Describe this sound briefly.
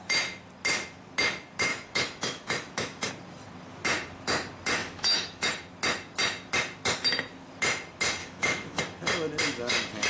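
Hammer blows on hot lawnmower-blade steel over an anvil, forging the kukri blade.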